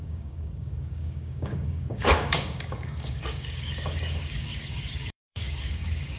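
Fishing rod and reel handled as the angler strikes and reels in: a sharp knock about two seconds in, then a run of quick clicks and rattles, over a steady low rumble.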